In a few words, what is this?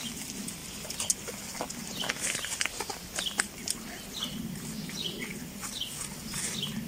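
ambience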